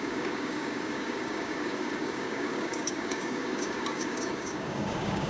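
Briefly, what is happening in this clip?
Food sizzling in a hot wok as ingredients are tipped in and stirred, with light clinks of a utensil against the pan.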